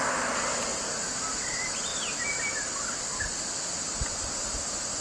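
Steady high-pitched drone of insects in roadside forest, with a short bird call of a few chirps about one and a half seconds in.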